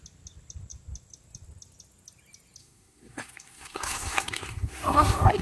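A hooked tilapia splashing at the water's surface as it is pulled in and lifted out on a bamboo pole, with the splashing building from about three and a half seconds in. Before that, a faint rapid high ticking, about five a second, over near silence.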